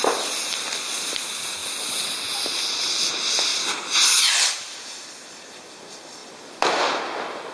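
Weco 'Burst' New Year's fireworks rocket: a rushing hiss for about five seconds as it launches and climbs, then a single sharp bang with a trailing echo as its charge bursts into red and silver stars.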